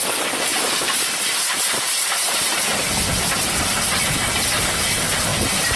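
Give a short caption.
Ex-Victorian Railways J class steam locomotive running at speed, heard from a vehicle pacing it, under a loud steady rush of wind and road noise.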